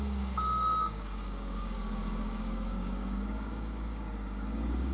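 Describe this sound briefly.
Caterpillar 140GC motor grader's diesel engine running, its pitch rising and falling with load.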